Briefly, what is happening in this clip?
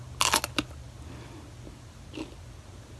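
Teeth biting into a small raw yellow pepper.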